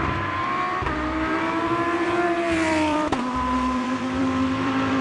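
Race car engine sound running at steady high revs. Its pitch sags and then drops suddenly with a click a little past three seconds in.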